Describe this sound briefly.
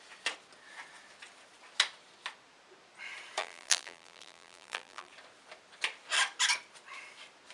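Scattered sharp plastic clicks and taps from a Numatic Henry Quick cordless stick vacuum being handled as its extendable handle is fitted.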